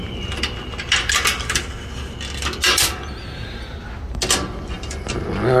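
Steel tape measure being handled and pulled out against a metal brooder deck: a few scattered clicks and knocks, the sharpest about two and a half seconds in.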